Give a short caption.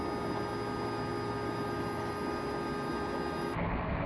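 Mil Mi-17 helicopter's twin turboshaft engines and main rotor running at takeoff power as it lifts off and climbs, a steady hum under the noise, broken by cuts between camera positions.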